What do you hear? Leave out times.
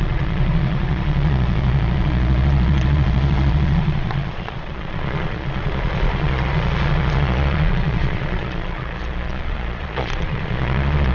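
Land Rover Discovery 1 engine running while driving over rough off-road ground.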